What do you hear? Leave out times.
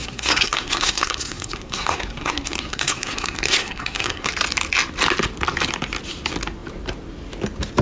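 Plastic foil wrappers of 2020 Panini Mosaic football card cello packs being torn open and crinkled by hand.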